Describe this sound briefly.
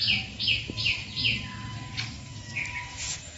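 A small bird singing.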